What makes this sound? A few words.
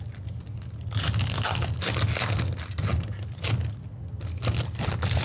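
card pack wrapper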